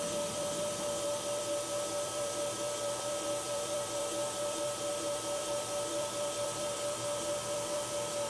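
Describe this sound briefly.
Hauser S 35-400 CNC jig grinder's grinding spindle running with a steady high whine and hiss.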